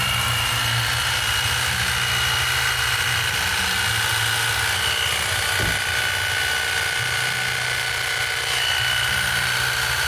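Corded Makita electric hedge trimmer (110 V, 320 W, 35 cm blade) switched on and running: its motor spins up with a brief rising whine, then runs steadily with a high whine over a low hum. A short knock sounds about five and a half seconds in.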